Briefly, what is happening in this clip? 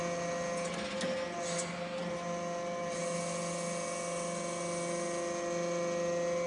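Hydraulic metal-chip briquetting press running: a steady hum from its hydraulic pump with several fixed tones, broken by scattered metallic clanks as pressed briquettes are pushed out.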